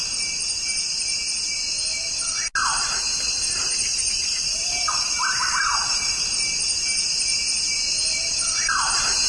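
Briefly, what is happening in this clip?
Natural ambience: a steady chorus of insects.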